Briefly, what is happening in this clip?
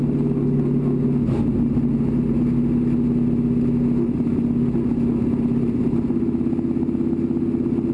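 Racecar engine running hard at a nearly steady pitch, heard loud from inside the cockpit while the car laps the oval at speed.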